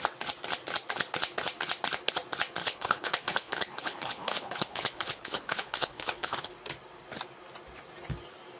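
A deck of tarot cards being shuffled by hand: a quick, even patter of card slaps, about six a second, that stops about six and a half seconds in.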